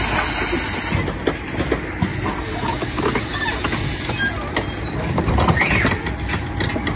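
Compressed air hissing out of a pneumatic Halloween prop, a loud steady hiss that cuts off abruptly about a second in. After that it is much quieter, with scattered faint clicks.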